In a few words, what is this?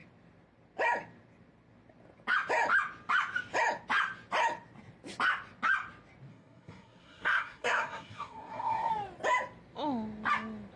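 dog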